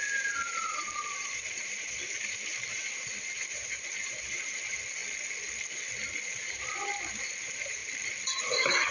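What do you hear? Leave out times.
Chicken wings frying in oil in an aluminium pot, a steady crackling sizzle.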